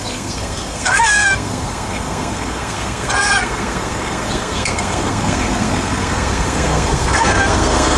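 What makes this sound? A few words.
bird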